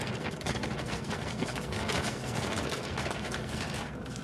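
Parchment paper crinkling and crackling as it is handled, a dense run of small crackles that thins out about three and a half seconds in.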